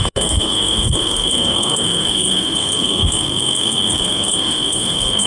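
Crickets chirping: a steady high trill with rapid, regular pulsing chirps above it. The sound drops out for an instant just under half a second in.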